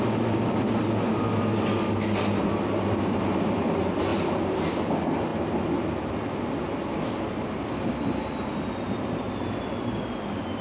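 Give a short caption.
Berlin U-Bahn F79 train heard from inside the car as it slows for a station: rumble of wheels on the track with a few clicks over rail joints, and an electric whine falling steadily in pitch as the speed drops.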